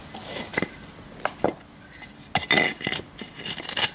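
A few sharp, irregular knocks and clinks from a wooden board being handled and set in place against a wall, with a quick cluster of them about two and a half seconds in.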